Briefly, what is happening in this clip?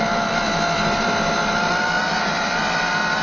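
Vacuum cleaner motor running loud and steady.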